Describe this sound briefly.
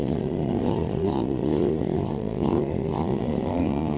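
Snorkeled ATV engine pulling through deep mud and water, the revs rising and falling with the throttle.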